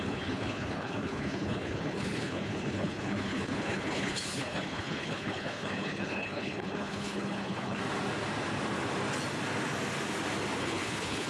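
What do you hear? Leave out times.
Double-stack intermodal container cars rolling past close by: a loud, steady rumble of steel wheels on the rails, broken by a few sharp clacks.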